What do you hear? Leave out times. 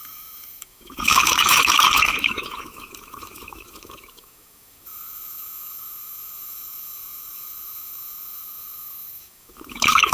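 Scuba regulator breathing underwater.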